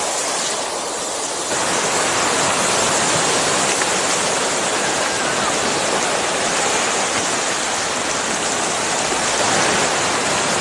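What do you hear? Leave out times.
A dense school of mullet splashing and churning at the water's surface: a steady, rain-like rushing hiss of countless small splashes.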